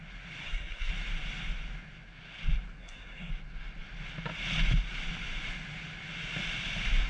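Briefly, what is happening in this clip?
Wind buffeting a helmet-mounted camera on a fast downhill mountain-bike run, with tyres hissing over dirt and gravel and the bike knocking and rattling over bumps.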